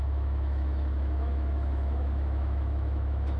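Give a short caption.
A large engine running with a loud, steady, deep drone and a haze of noise over it.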